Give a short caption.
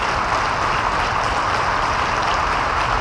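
Concert audience applauding to welcome the soloist onto the stage.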